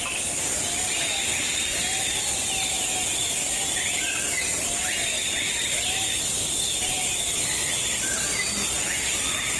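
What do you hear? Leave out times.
Woodland birds chirping and calling over a steady high-pitched insect drone.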